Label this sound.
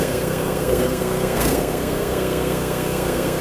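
engine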